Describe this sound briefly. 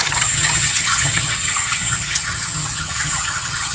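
A bare hand groping in shallow muddy water in an eel hole: small sloshing and trickling with scattered crackles of dry straw.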